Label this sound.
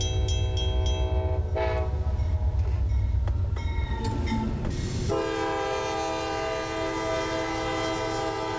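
train horn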